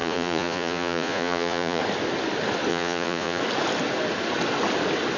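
Muddy floodwater from a breached river embankment rushing steadily across a road, a constant even rush of water.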